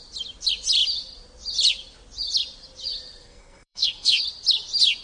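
Small songbirds chirping in quick, repeated short calls, with a brief break about four seconds in.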